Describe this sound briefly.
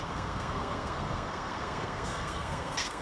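Steady rush of small waves breaking on a sandy beach, mixed with wind buffeting the microphone, with a few faint brief clicks.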